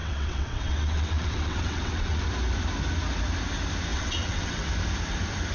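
Class 150 Sprinter diesel multiple unit's underfloor diesel engines running as the train pulls away, heard as a steady low rumble. A brief sharp click comes about four seconds in.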